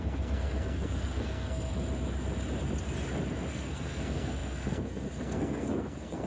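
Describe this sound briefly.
Freight train rolling on steel rails.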